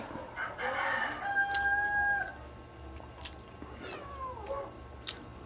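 A rooster crowing: a rough start, then a long steady held note of about a second; a shorter falling call follows about three and a half seconds in. Light clicks of eating by hand come and go.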